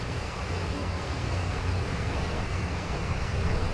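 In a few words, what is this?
ship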